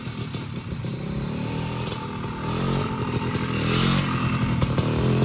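Three-wheeler (ATC) engine running as it is ridden, getting louder from about two and a half seconds in as it comes closer.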